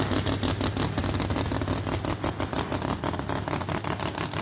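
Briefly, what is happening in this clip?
Supercharged drag-race engines of no-prep cars: a lumpy, fast-pulsing idle first.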